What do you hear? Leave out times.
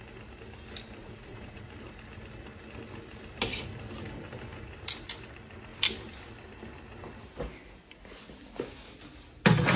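Metal kitchen tongs clicking, scraping and knocking against a stainless steel sink, a steel pot and the shells of live Dungeness crabs.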